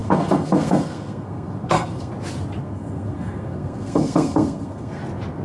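Knocking on a wooden bedroom door: two rounds of about four quick raps each, about half a second in and again about four and a half seconds in, with a single sharp tap in between.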